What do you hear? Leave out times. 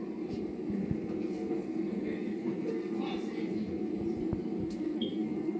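Tennis broadcast playing from a television speaker in a small room: a steady background hum.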